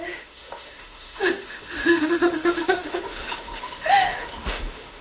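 Wordless vocal sounds: short falling cries, and about two seconds in a wavering, rapidly pulsing voice lasting just over a second.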